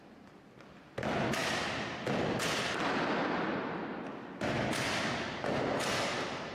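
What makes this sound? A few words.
drill stamps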